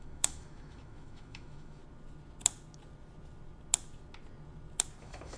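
Small scissors snipping off yarn tails close to a crocheted piece: about four sharp snips a second or so apart, with a few fainter clicks between.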